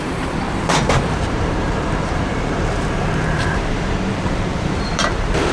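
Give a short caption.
Knife chopping on a wooden cutting board.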